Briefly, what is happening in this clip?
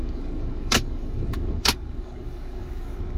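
Mercedes-Benz E250's 2.0-litre turbo engine idling, a steady low hum heard from inside the cabin.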